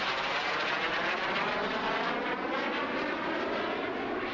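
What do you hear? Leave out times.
CT-114 Tutor jet's single turbojet engine passing overhead in a steep climb.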